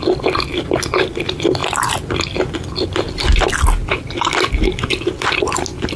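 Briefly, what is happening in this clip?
Close-miked eating sounds of spicy braised seafood: shell-on shrimp and octopus chewed in quick, crunchy, wet bites.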